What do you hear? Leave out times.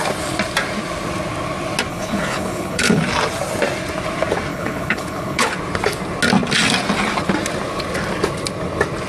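Long-handled perforated metal ladle stirring raw chicken pieces into masala in a big metal cooking pot: irregular scrapes and sharp knocks of the ladle against the pot.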